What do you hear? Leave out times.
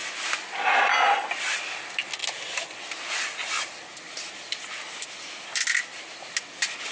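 Chopsticks clicking and ice cubes clinking against a ceramic bowl as cold raw-fish soup (mulhoe) is stirred, heard as a run of small irregular clicks.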